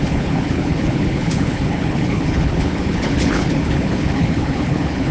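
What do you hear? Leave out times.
Steady noise of maple syrup at a hard rolling boil in a stainless pot on a gas burner, being boiled to its finishing temperature, with a few faint ticks.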